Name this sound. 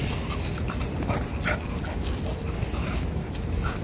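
dogs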